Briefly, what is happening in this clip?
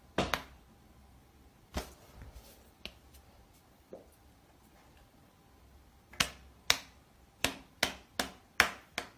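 Sharp slaps of a Bengal cat's paw batting at a person's hand: a few spaced pats.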